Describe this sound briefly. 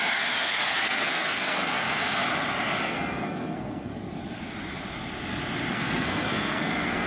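RC model jet's turbine engine running with a steady rush and faint whine that swells and fades several times.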